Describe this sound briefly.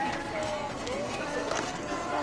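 Several people talking and calling out over each other, with a few sharp knocks from suitcases being handled.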